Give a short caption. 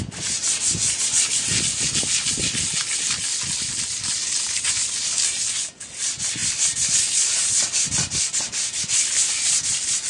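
Wet 1500-grit sandpaper rubbing on a chrome exhaust tip in quick strokes to scrub off surface rust: a steady, scratchy hiss with a few short pauses.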